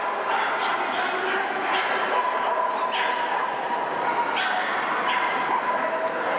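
Dogs yipping and barking in short sharp calls several times, with a drawn-out whine through the middle, over the steady murmur of a crowd.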